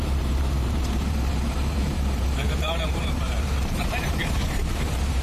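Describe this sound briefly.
Steady deep rumble of a moving vehicle, heard from inside with the window open: engine, road and wind noise together.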